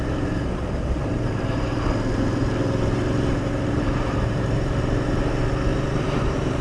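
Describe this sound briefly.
Royal Enfield Interceptor 650's parallel-twin engine running under way, heard from the rider's position. The engine note climbs and drops several times as the bike changes speed and gear, over steady road and wind noise.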